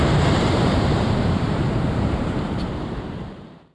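Heavy ocean surf breaking and washing over boulders at the foot of a seawall, with wind buffeting the microphone. The sound fades out near the end.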